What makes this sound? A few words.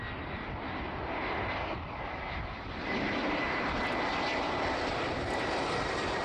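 jet airliner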